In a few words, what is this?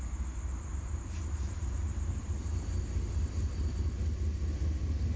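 freight train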